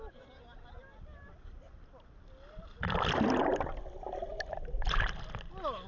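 Sea water splashing as a swimmer ducks his head under and comes back up: two loud splashes, the first about two and a half seconds in and a shorter one about two seconds later.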